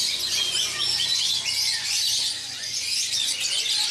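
Many caged songbirds chirping and whistling at once: a dense, overlapping chorus of short high calls.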